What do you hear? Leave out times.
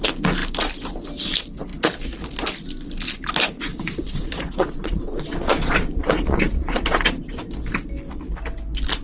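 Close-miked biting and chewing of red-sauced fried chicken.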